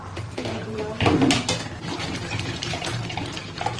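Kitchen sounds: a steady hiss, like water from a tap or food sizzling in a pan, with the clatter of utensils, loudest about one and a half seconds in.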